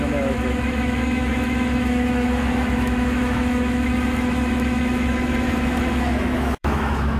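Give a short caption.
Tow truck engine idling, a steady hum.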